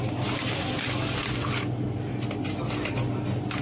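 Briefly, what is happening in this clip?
Crinkling plastic and scattered clicks as a large spiny crab is handled on a plastic bag. Two bursts of rustling.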